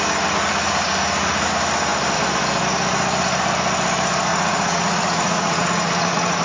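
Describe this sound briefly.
2006 Harley-Davidson Sportster 1200 Low's 1200 cc air-cooled Evolution V-twin idling steadily.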